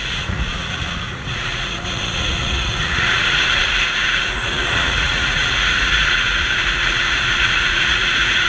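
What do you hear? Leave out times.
Wind rushing over the camera microphone on a moving sport motorcycle, with the engine's steady hum underneath.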